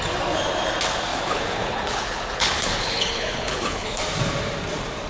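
Badminton rally: rackets striking the shuttlecock in four sharp cracks, the loudest near the end, with shoes squeaking on the court floor between the hits, in the echo of a large sports hall.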